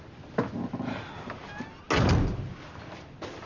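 Front door of a flat shutting with one heavy thud a little past halfway, after a lighter click and some rustling of people coming in.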